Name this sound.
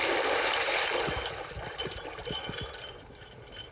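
water splashing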